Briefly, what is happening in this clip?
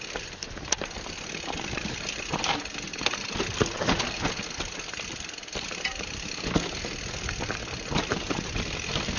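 Mountain bike descending a rocky forest singletrack: tyres running over dirt and stones, with irregular knocks and clatter from the bike over the rough ground.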